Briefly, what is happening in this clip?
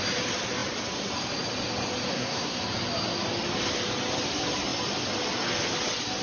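Steady rushing of air and machine hum from a chiller-dehumidifier blowing cold air through a duct into a chocolate coating pan.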